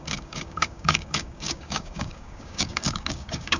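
A knife scraping the scales off a crappie, in quick, short scratchy strokes about three or four a second, with a brief pause a little past the middle.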